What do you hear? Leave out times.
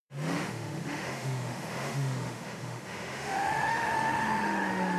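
A car engine revving hard.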